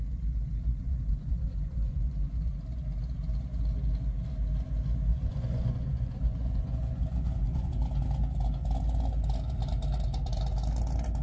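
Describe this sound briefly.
Classic car engine idling steadily with a deep, low rumble.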